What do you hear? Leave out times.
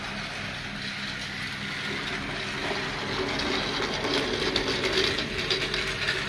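Battery-powered Tomy toy trains running on plastic track: a steady whirr from the small geared motor with a fast, fine clicking and rattling of wheels on the track, swelling and fading as the train comes and goes.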